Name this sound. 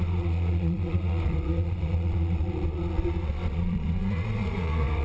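motorcycle engine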